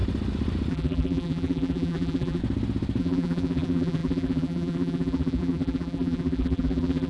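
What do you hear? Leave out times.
Yamaha Raptor 700 sport quad's single-cylinder four-stroke engine running at low, steady revs, with an even thumping exhaust note.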